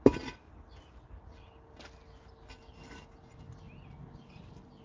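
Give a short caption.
Concrete cinder blocks knocking and scraping against each other as they are shifted and set in place.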